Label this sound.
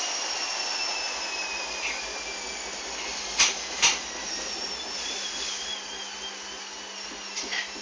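washing machine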